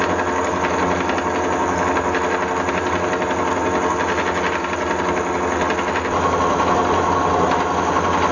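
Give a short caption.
Vertical milling machine running steadily, its dovetail cutter cutting into a mild steel block: a constant motor and spindle whine over the noise of the cut.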